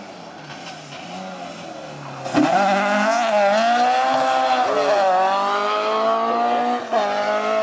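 Rally car engine at high revs, heard faintly at first as it approaches, then suddenly loud about two and a half seconds in as it passes close and pulls away. The revs dip briefly and climb again several times.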